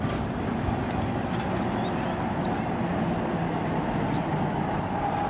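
Running noise of a large coach bus on the move: a steady engine and road rumble that starts abruptly and cuts off abruptly near the end.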